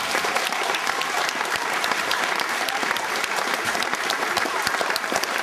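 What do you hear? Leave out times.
Audience of schoolchildren applauding, a dense, steady clapping that starts all at once.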